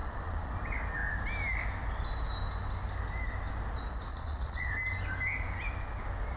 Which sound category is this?
Soundscapes > Nature